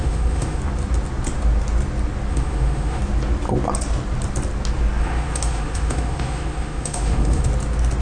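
Typing on a computer keyboard: scattered key presses over a low steady hum.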